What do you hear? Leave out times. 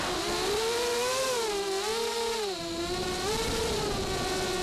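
FPV racing drone's electric motors and propellers whining as heard from the onboard camera, the pitch rising and falling again and again with the throttle, over a steady rush of air noise.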